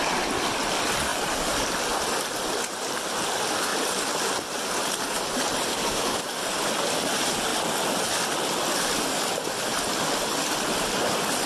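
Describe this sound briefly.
Steady rushing of the shallow North Fork of the Virgin River running over rocks and cobbles, with a few brief knocks.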